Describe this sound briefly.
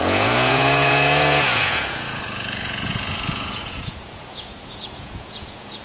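Honda GX35 four-stroke engine driving a Stihl HT-KM pole pruner's chain saw on an extended shaft. It idles.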